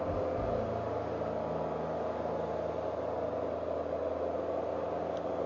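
JLG 660SJ telescopic boom lift's engine running steadily while the machine drives at its fastest setting, rabbit mode on flat ground.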